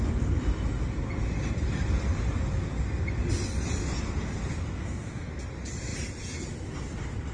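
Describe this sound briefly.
Double-stack container well cars of a freight train rolling past close by: a steady, heavy rumble of steel wheels on rail that swells and eases, with scattered short clanks and squeals.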